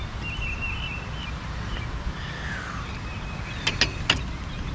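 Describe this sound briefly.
Outdoor background noise.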